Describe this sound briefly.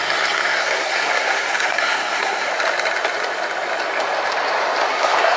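HO-scale model Intercity train running on its track.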